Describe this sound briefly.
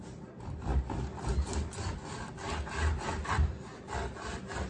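Knife sawing back and forth through a crusty loaf of Italian bread, splitting it lengthwise: a run of short scraping strokes with a few dull knocks.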